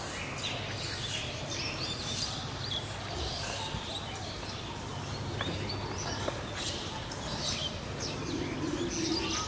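Small birds chirping and tweeting in short, repeated calls over a steady low hum.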